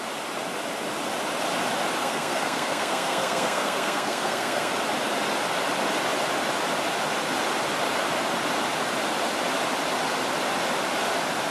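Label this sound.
river rapids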